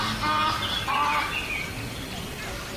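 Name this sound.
bird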